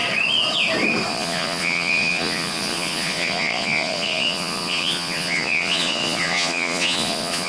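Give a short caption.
Dawn chorus.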